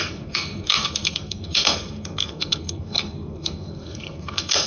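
Cooked soft-shell lobster claw shell cracking and snapping as it is broken apart by hand: a run of sharp crackles, the loudest about a second in, near two seconds, and near the end.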